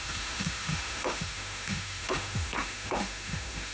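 Sliced leeks frying in a pan with a steady sizzle, stirred with a wooden spatula that knocks sharply against the pan four times.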